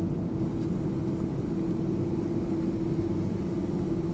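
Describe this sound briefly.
Steady drone of an Airbus A330-200 taxiing on idling engines, heard inside the cabin, with a constant hum tone over a low rumble. A few light thumps break in.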